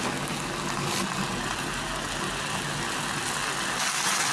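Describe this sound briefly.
Small ground-meat hamburg steak patties sizzling in oil in an electric skillet.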